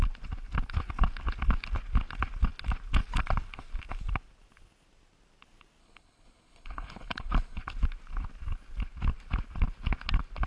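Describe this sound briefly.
A GoPro strapped to a running chocolate Labrador jolts and knocks in quick rhythm with the dog's stride.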